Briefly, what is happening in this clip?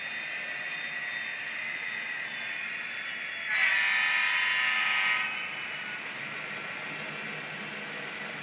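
ESU LokSound decoder in a Kato N-scale diesel locomotive playing a steady diesel engine running sound through its small speaker.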